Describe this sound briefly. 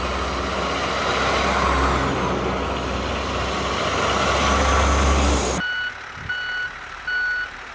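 Heavy military trucks driving past in convoy, engines and tyre noise, with the rumble swelling as a truck comes close.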